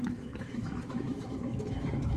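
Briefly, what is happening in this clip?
Runners' footfalls on a brick path as they pass close by, irregular sharp steps over a steady rushing noise.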